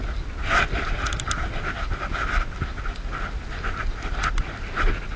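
Bicycle riding over icy, gritty pavement: a steady low rumble of wind on the microphone and tyre noise, with a rhythmic pulsing about two to three times a second and a few sharp ticks.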